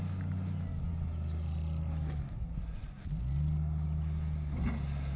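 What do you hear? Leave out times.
Wheel loader's diesel engine running under load.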